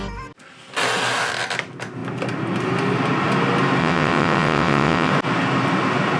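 Air fryer starting up: after a short loud rush about half a second in, its fan runs with a steady whoosh, a faint motor tone rising as it spins up. Faint, evenly spaced ticks from its wind-up timer run through it.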